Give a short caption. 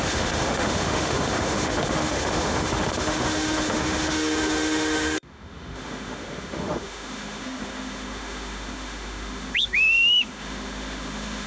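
Motorboat running at speed, heard from on board: a steady engine drone mixed with wind and the rush of water from the wake.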